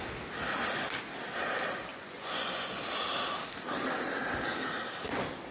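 A person breathing close to the microphone, soft in-and-out breaths coming and going about every second. Two brief sharp clicks, one just over half a second in and one about five seconds in.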